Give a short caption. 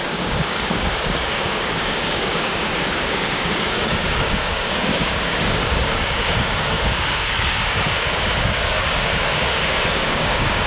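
Steady rush of Ramona Falls' water cascading, with uneven low buffeting of wind on the microphone.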